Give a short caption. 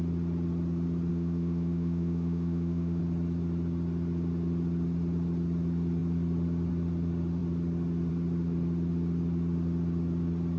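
Cabin drone of a Bombardier Dash 8 Q400's Pratt & Whitney PW150A turboprop and six-bladed propeller in flight, heard from a window seat beside the propeller: a steady low hum with several even tones.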